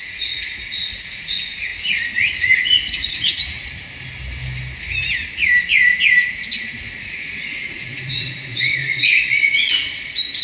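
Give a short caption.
Small birds chirping and trilling in short clustered phrases with pauses between, high and thin with no low sound beneath.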